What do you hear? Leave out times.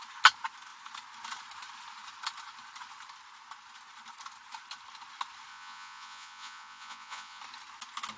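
Hands working electrical cables into a steel breaker panel.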